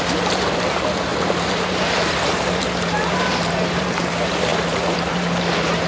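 Boat engine running at a steady drone, with water and wind noise.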